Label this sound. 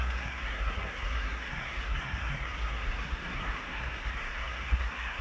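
water slide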